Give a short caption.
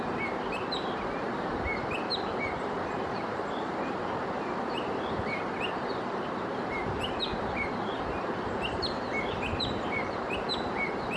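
Small birds chirping: short high chirps, repeated many times, over a steady background hiss.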